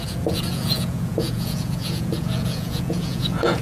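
Marker pen writing on a whiteboard: faint scratches and a few light taps of the tip against the board, over a steady low room hum.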